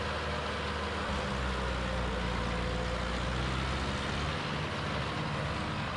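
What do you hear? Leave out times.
Mahindra 595 DI tractor's diesel engine running steadily, its speed shifting a little now and then.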